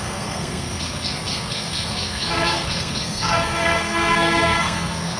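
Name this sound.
outdoor ambience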